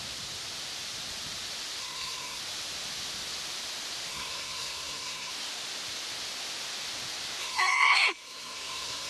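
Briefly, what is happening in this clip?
Roe deer barking in alarm.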